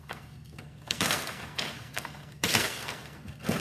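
White reflector sheet from a flatscreen TV's LED backlight being ripped out and crumpled by hand: a few sharp crackling rustles after a quieter first second, the loudest about two and a half seconds in.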